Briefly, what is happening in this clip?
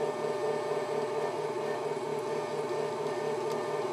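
Drill press running steadily, its twist bit boring through a leaf-spring steel knife blank, with a few faint high ticks.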